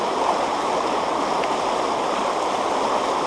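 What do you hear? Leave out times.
Shallow, rocky stream rushing over stones in a steady, even flow.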